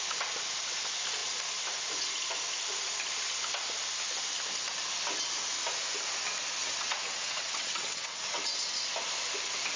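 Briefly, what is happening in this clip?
Hose clamp assembly machine running: its vibratory bowl feeders rattle heaps of small metal clamp parts in a steady, dense hiss. Scattered clicks and knocks come from the assembly stations.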